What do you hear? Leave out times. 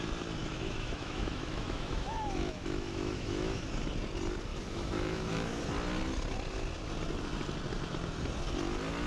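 Dirt bike engine heard from onboard while riding, revving up and easing off several times, with heavy wind rumble on the microphone.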